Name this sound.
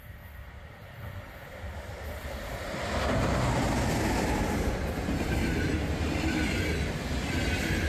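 passenger train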